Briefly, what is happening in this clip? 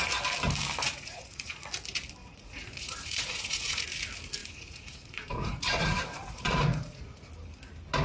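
An egg sizzles in a layered carbon steel, aluminum and stainless pan while the pan is tilted and shaken on the stove grate to test whether the egg releases. Metal scrapes and a few sharp clanks of pan on grate sound over the sizzle.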